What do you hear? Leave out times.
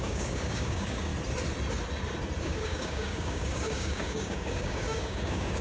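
Union Pacific freight train's cars rolling past close by: a steady loud rumble of steel wheels on rail with clickety-clack, and frequent short high-pitched clicks and squeaks from the wheels.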